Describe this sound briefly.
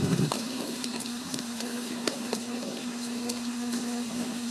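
Small long-haired dog chewing a raw chicken neck: faint, scattered crunches and clicks of bone and gristle, a couple of them louder, over a steady low hum.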